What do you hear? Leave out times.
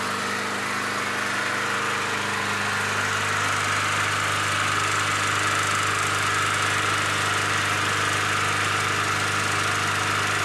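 Ferm 2200 portable petrol generator started with an electric starter from a homemade remote.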